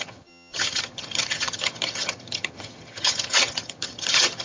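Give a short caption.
Wrappers of 2023 Legacy football card packs being torn open and crinkled, with cards handled and slid against each other.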